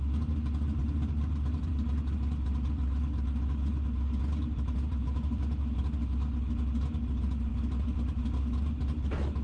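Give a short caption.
A drag-racing truck's engine idling steadily, heard from inside the caged cab.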